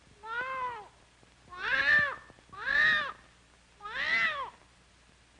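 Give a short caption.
Newborn baby crying just after birth.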